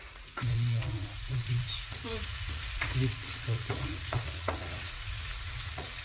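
Chopped spring onions sizzling in hot oil in a frying pan while a wooden spoon stirs them, scraping and knocking against the pan over and over; the loudest stroke comes just under half a second in.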